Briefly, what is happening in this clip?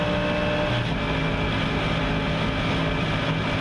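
Mercedes-Benz SLS AMG GT3's V8 heard from inside the cockpit, pulling hard at full throttle.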